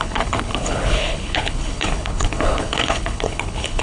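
Irregular clicks, taps and rustles of small plastic toys and a plastic tub being handled close to the microphone.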